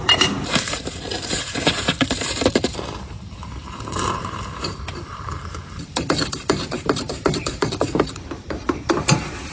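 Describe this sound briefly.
Light clicks, clinks and scrapes of hard objects being handled.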